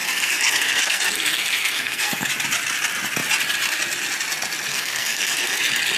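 Small electric toy train running on its track: the motor and gears whirring steadily with a fine rapid clicking of the wheels, and a few faint clicks.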